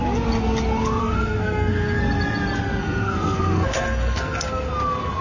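Fire engine's wail siren heard from inside the cab, its pitch climbing slowly from about half a second in, peaking, then sliding down, and starting to climb again at the end, over the steady rumble of the truck's engine.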